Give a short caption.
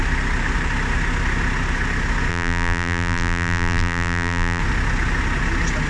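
Off-road 4x4's engine running steadily at low revs.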